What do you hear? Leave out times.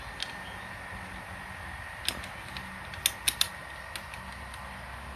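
Bolt of a PCP air rifle being fitted into the receiver.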